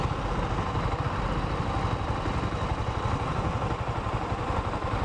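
Small motorcycle engine running at low speed in city traffic: a steady low rumble with hiss above it.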